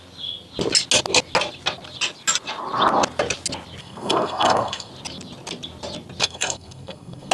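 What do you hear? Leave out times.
Scattered sharp metallic clicks and clinks of pliers working on the nuts of a two-wheel tractor's clutch linkage.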